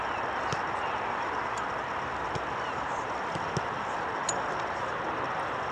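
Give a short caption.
Steady outdoor background noise with a few faint single clicks.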